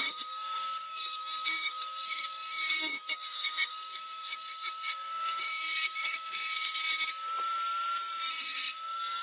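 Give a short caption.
A budget hand-held rotary tool, a Dremel copy, running with a small sanding drum and grinding the edges of a hard-plastic vacuum motor fan's vanes: a steady motor whine over a scratchy rasp.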